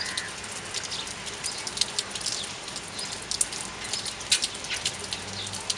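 Steady rain falling on wet pavement and puddles, with frequent sharp ticks of drops landing close by.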